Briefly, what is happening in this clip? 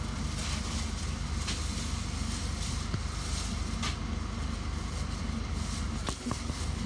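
Bus engine idling steadily, a low even hum.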